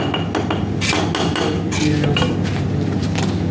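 A quick run of sharp clinking taps, about five a second with a short ring to each, as hard tools or objects knock together during brick-and-clay masonry work. The taps thin out to a few after about a second and stop by about two and a half seconds in.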